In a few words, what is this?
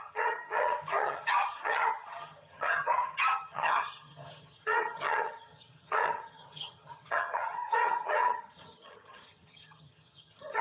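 dog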